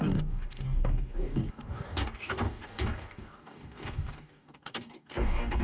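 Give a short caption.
A string of irregular clicks, knocks and thuds, as of climbing into a tractor cab and handling its door and controls.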